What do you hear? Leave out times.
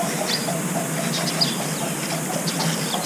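Water glugging out of an upturned plastic bottle in short, regular gulps and running onto a van roof, poured along a freshly siliconed window seam as a leak test. Birds chirp in the background.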